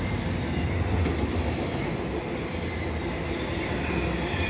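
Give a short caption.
Double-stack intermodal well cars rolling past close by: a steady rumble of steel wheels on rail that swells and eases, with clacking over the rail joints and a thin wheel squeal now and then.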